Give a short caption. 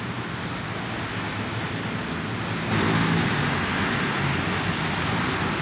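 Road traffic passing on a city street.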